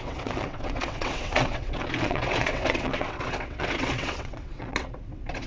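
Paper envelope being opened by hand, its paper rustling and crinkling in an irregular run of crackles that is densest and loudest from about one to three seconds in.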